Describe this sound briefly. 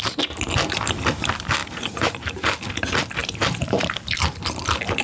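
Close-miked chewing of spicy seasoned raw large-eyed herring salad with vegetables: a steady run of wet smacking and crunchy bites.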